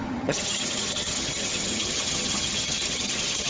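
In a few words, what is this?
water tap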